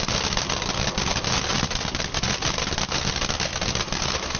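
Ground firework fountain spraying sparks: a loud, steady hiss full of crackles and small pops.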